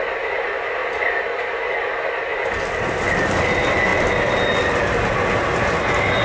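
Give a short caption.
O scale model freight train, an MTH RS-3 diesel locomotive hauling a long string of cars on MTH ScaleTrax track, running past: a steady rolling rumble of wheels and cars on the track with faint thin squeals.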